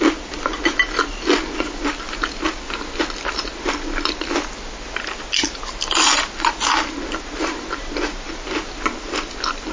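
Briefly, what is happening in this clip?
Close-miked crunching and chewing of crispy crinkle-cut fries.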